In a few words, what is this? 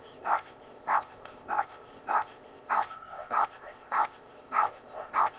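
dog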